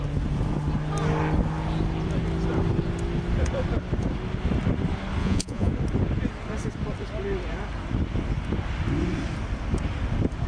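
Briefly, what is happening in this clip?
Lamborghini Gallardo's V10 engine running hard as the car drives past on a race track, heard from the trackside with wind noise on the microphone.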